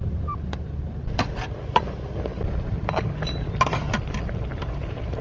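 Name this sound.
ladle and pot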